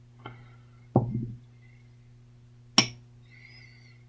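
Small lab beakers handled on a tabletop: a faint tap, then a dull knock about a second in, and a sharp clink about three seconds in.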